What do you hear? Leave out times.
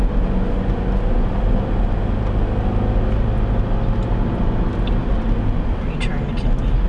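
Car engine and tyre noise heard from inside the cabin as the car climbs a mountain grade.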